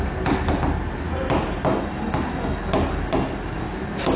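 Stylus tapping and sliding across an interactive display's screen during handwriting: irregular light clicks, about two a second, over a steady low hum.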